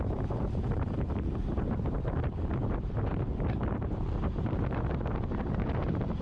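Wind buffeting the microphone of a camera on a moving road bike: a loud, steady rush of noise, heaviest in the low end.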